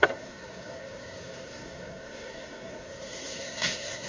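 Aluminum foil crinkling as hands and a knife work a foil-wrapped meat ball, the crinkling coming in a cluster near the end, over a steady outdoor hiss. A single sharp click sounds about half a second in.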